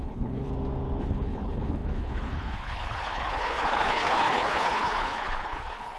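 2012 BMW 535i xDrive sedan with its turbocharged straight-six: first a steady engine hum, then, about halfway through, the car passing by outside, its tyre and road noise swelling to a peak and fading.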